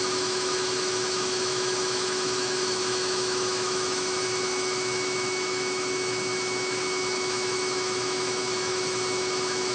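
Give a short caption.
Air track's blower running: a steady rush of air with a constant whine of several fixed tones.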